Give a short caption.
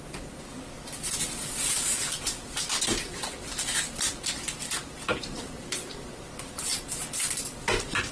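Plastic cellophane trading-card pack crinkling as it is handled and torn open, with scattered soft clicks and rustles of the cards, a few of them sharper.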